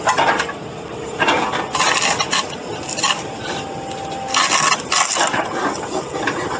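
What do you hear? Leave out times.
Excavator engine running steadily while a stump-splitter blade on its arm splits a tree stump, the wood cracking and splintering in repeated sharp cracks.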